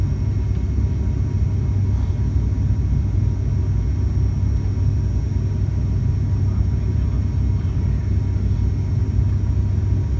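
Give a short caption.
Cabin noise of an ATR 72-600's twin turboprop engines and propellers: a steady low hum with a thin high whine on final approach.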